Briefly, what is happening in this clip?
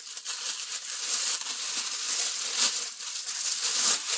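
Plastic mailer bag crinkling and rustling as hands handle it and pull it open.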